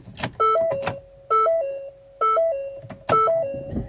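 2015 Ford Escape's instrument-cluster warning chime, a short multi-note chime repeating about once a second, five times, as the ignition is switched on and the warning lamps light up. A faint click or two is heard between the chimes.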